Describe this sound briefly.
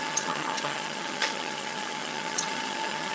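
Scattered clicks of a computer mouse, about eight in all, over a steady hiss with a thin high whine.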